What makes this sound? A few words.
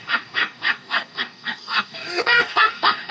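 laughter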